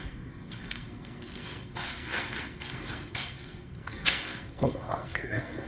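Footsteps and shuffling on a concrete garage floor with phone-handling rustle, and one sharp tap about three and a half seconds in.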